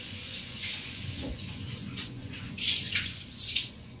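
Kitchen tap running with hands being washed under the stream, the water splashing unevenly; it stops about four seconds in.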